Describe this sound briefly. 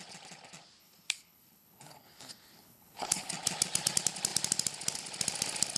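Eachine ET6 horizontal hit-and-miss model engine with flying-ball governor running.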